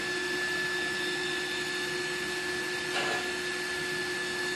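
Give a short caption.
Twin-spindle CNC nesting router running: a steady whine held at one pitch over an even machine drone, with three sharp clicks spread through it.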